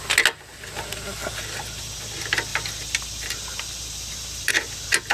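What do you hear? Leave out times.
Metal hand tools clicking and clinking against the brake hose fitting as a loosened Torx bolt is worked with pliers: scattered sharp clicks.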